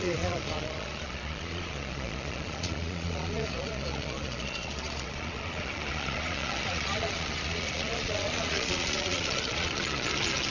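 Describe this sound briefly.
Steady low rumble of vehicle engines, with people talking in the background.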